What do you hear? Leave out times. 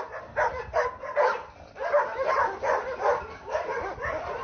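Many shelter dogs barking and yelping at once in a continuous, overlapping chorus.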